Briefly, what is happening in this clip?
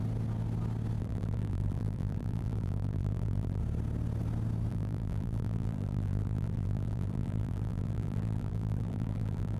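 Loud, steady drone of a small aircraft's engine, heard from inside the cabin, with a constant low hum that holds the same pitch throughout.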